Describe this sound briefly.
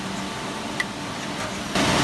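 Automatic wood copy shaper machine running just after start-up, with a steady mechanical noise.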